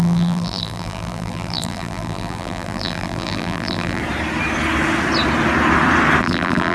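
A car approaching along the road, its tyre and engine noise growing steadily louder through the second half. Birds chirp now and then, and a short low hum sounds at the very start.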